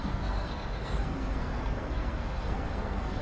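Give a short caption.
Steady low background rumble with a few brief clicks.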